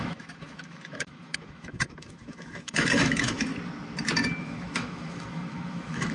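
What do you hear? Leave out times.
Small clicks and rattles of a plastic strain-relief bushing and wires being handled and fitted into a metal electrical box.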